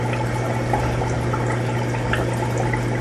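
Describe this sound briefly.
Aquarium water bubbling from a rising stream of air bubbles, with small pops scattered throughout, over a steady low hum.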